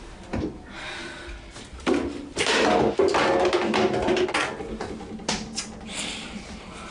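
Small clicks and knocks of things handled at a bathroom sink, a tap handle among them, with a louder rushing stretch lasting about a second a little before the middle.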